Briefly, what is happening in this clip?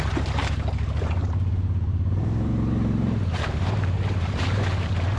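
Polaris RZR 900 side-by-side engine running steadily while driving a rough dirt trail, its note shifting with the throttle a couple of times, with tyre, brush and wind noise over it.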